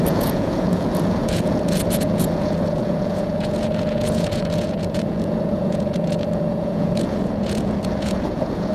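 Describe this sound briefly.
Yamaha Tracer motorcycle engine running at cruise with wind rushing over the onboard microphone.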